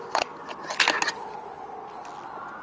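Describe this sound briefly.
A distant siren wailing slowly.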